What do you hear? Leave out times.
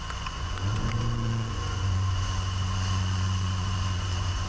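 Outboard motor running at speed, pushing a small open fishing boat through rough water.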